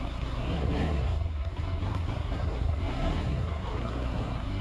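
Motorcycle engine running at low speed, its pitch rising and falling a couple of times as the throttle is worked.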